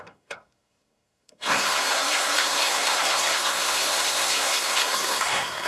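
Cordless electric ratchet running steadily from about one and a half seconds in, a continuous motor whine as it spins a grill flange nut off its plastic stud. Two light clicks come just before it starts.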